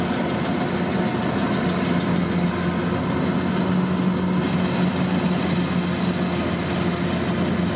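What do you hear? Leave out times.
Kubota DC-108X combine harvester's diesel engine running steadily as the machine cuts rice, a constant even drone with no sudden knocks or changes.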